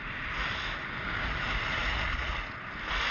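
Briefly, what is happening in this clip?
Skis sliding and carving on groomed snow, a continuous scraping hiss that swells and fades repeatedly, with wind buffeting the camera's microphone as a low rumble underneath.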